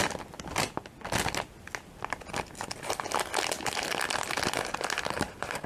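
Crunching of candy-coated M&M's being chewed close to the microphone, in regular bites about every half second. From about two seconds in, the plastic M&M's wrapper is crinkled and rustled between the fingers in a dense crackle that stops abruptly near the end.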